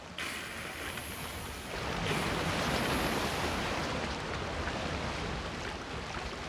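Open-sea water and wind: an even rush of waves with wind noise, getting louder about one and a half seconds in.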